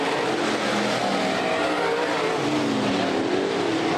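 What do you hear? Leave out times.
Dirt late model race cars' V8 engines running laps on a dirt oval, several cars at once, the engine note rising and falling as they go into and out of the turns and pass by.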